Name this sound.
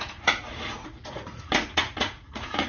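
spoon on eggshell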